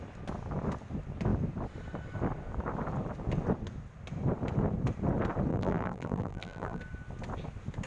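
Footsteps climbing stone stairs with irregular steps, over a heavy low rumble of movement and handling on a handheld phone microphone. A short faint beep comes about six and a half seconds in.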